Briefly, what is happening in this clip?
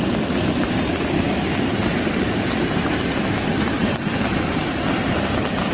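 Rain falling on an umbrella over the steady rush of river water spilling over a small cascade and weir, the rushing growing slowly louder.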